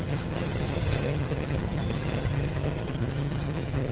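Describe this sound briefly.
Loaded double-stack intermodal well cars rolling past close by: a steady rumble of steel wheels on rail, with faint high wheel squeals coming and going.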